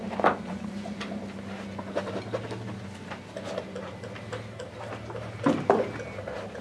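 Palette knife tapping and scraping on a stretched canvas: scattered light knocks and scrapes, the loudest just under half a second in and again about five and a half seconds in, over a steady low hum.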